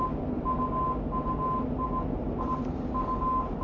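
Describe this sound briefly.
Morse code from a ship's radio room: a single-pitched beep keyed on and off in short and long signals, over a steady hiss and low hum.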